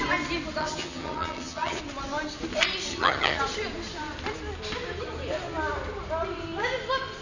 velbert, friedrichstrasse, fussgängerpassage - velbert, friedrichstrasse, fussgaengerpassage
sonntägliche spaziergänger, kinder kicken ball auf kopfsteinpflster im hintergrund gesänge in kirche
soundmap nrw: social ambiences/ listen to the people - in & outdoor nearfield recordings